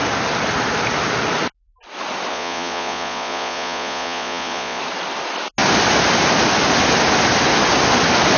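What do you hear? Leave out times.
Rushing water of a mountain stream and waterfall, a steady hiss heard in several clips cut together.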